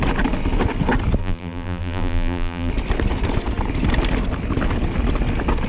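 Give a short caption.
Wind buffeting an action camera's microphone as a mountain bike descends fast, mixed with tyres rolling over dirt and rocks and the bike rattling over the bumps in many short knocks.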